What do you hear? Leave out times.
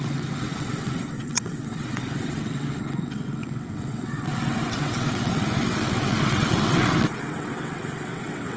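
Engine noise of passing motor vehicles.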